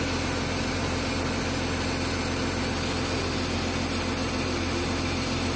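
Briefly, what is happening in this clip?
Hyundai hydraulic excavator's diesel engine running steadily, heard up close from on top of the machine's engine hood.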